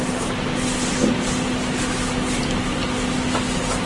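Steady background hiss with a low, constant hum underneath: room tone with no distinct event.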